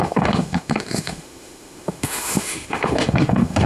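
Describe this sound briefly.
Stiff, crinkly pages of a water-damaged magazine being turned one after another, the warped paper crackling and rustling with each turn. Short pauses come between the turns.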